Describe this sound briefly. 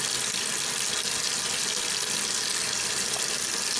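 Bathroom sink tap running steadily into a ceramic basin.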